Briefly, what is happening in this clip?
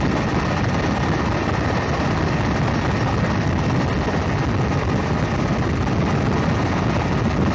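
Helicopter in flight heard from inside the cabin: a steady turbine whine over rotor and engine noise.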